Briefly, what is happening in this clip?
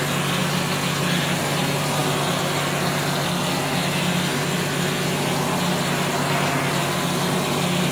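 Plaster mortar spraying machine running steadily: a constant low motor hum under an even hiss as mortar is sprayed from the gun onto the wall.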